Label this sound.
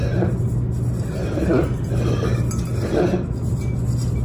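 measuring cup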